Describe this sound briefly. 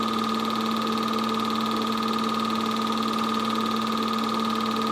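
8mm film projector running steadily: a constant, even mechanical hum and whir that does not change.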